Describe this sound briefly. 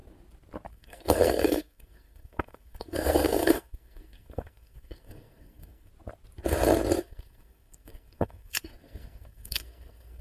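Close-miked eating sounds from bakso soup.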